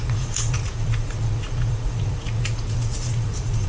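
Light, irregular clicks and scrapes of small parts of a Penn Spinfisher VI 7500 spinning reel being fitted and screwed together during reassembly, over a low pulsing hum.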